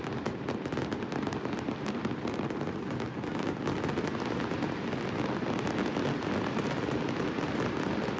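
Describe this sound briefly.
Loud, continuous barrage of aerial fireworks: countless bangs and crackles run together into a steady din.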